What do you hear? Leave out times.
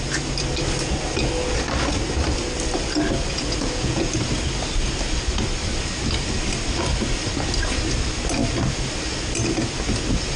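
Irregular sharp clicks and clinks of a wrench working on a sump pump's pipe fitting, as a replacement pump is fitted to its discharge pipe.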